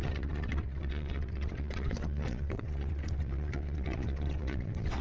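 Jeep driving on a rough dirt track: its engine drones steadily while the body gives frequent short knocks and rattles as it jolts over the bumps.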